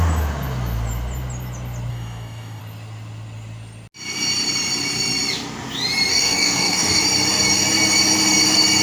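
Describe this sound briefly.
Diesel Hino trucks passing on a steep mountain road.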